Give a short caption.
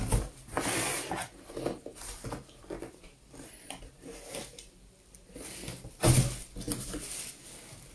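Cardboard box and the clear plastic wrapping of a desk fan being handled: irregular rustling, crinkling and scraping, with a few louder knocks as the fan is lifted out.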